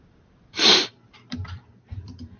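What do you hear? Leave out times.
A run of sharp computer mouse and keyboard clicks at a desk.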